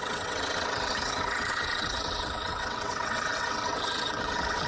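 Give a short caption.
Scroll saw running steadily, its reciprocating blade cutting freehand jigsaw puzzle pieces from a wooden puzzle board.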